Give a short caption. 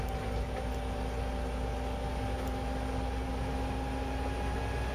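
Land Rover Series 3 driving on the road, heard from inside the cab: engine and drivetrain running steadily, with a thin whine that climbs slowly in pitch as the vehicle gathers speed. The owner notes a noisy back axle on this drive.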